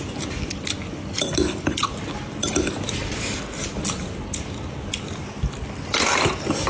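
A metal spoon clinking and scraping against a ceramic bowl as it turns snails and sliced vegetables over in sauce. There are scattered sharp clinks, and a louder run of them about six seconds in.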